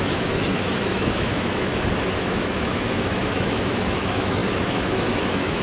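Steady, even background hiss that does not change and holds no distinct events.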